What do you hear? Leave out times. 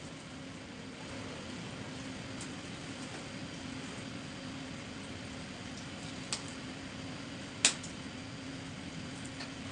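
Steady low room hum.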